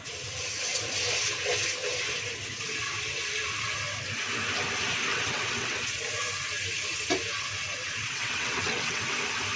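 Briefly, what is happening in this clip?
Kitchen tap running water into the sink and a metal pot as rice is rinsed for cooking.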